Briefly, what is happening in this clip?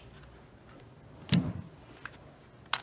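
Sea shells being handled and pressed onto a canvas panel: light clicks and knocks of shell on board.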